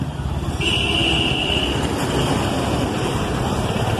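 Low, steady rumble of a motor vehicle engine running, with a brief high-pitched whine about a second in.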